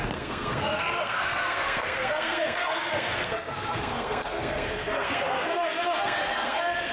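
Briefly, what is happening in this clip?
Futsal being played on a wooden hall floor: shoes squeaking.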